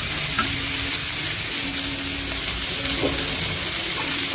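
Chopped cabbage, carrot and beans frying in oil in a steel kadai, sizzling steadily, with one sharp click near the end.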